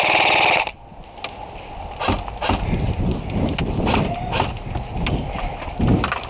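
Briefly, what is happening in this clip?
Airsoft guns firing: scattered sharp single shots.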